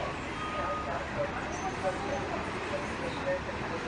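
A city transit bus standing at a bus bay with its engine idling: a steady rumble under a wash of noise, with faint voices in the background.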